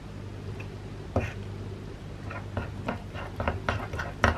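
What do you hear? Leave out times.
Metal spoon stirring flour, butter and chopped apple in a ceramic ramekin, clinking and scraping against the bowl's sides.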